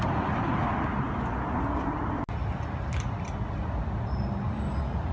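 Steady low background rumble with a faint hiss, broken by a brief dropout about two seconds in.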